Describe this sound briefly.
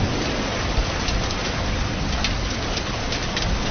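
Steady, heavy rain in a storm.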